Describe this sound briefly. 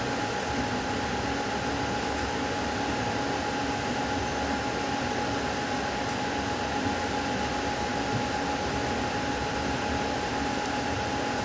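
Inside a moving passenger train carriage: the steady running noise of the train, with a constant hum.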